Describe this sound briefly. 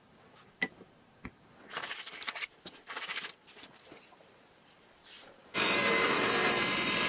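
Paper rustling and rubbing as printed part templates are handled, with a few light clicks.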